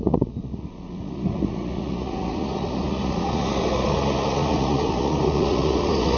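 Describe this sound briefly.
Motor vehicle engines in road traffic.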